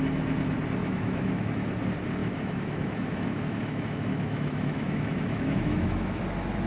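A Mercruiser 3.0 inline-four sterndrive engine runs steadily as the boat moves slowly through the water, mixed with the rush of the wake. A deeper drone joins about five and a half seconds in.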